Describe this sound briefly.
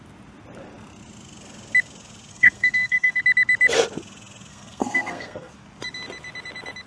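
Handheld metal-detecting pinpointer beeping in rapid, high-pitched pulses as it is probed into a dug hole, a fast beep rate that marks a metal target close to its tip. The beeping comes in three spells, the last one fainter.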